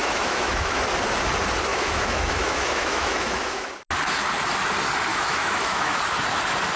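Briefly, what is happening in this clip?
Mountain stream running over granite rock and a small waterfall: a steady rush of water.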